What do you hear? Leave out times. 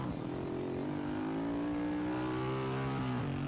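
Cub motorcycle engine revving hard off-road.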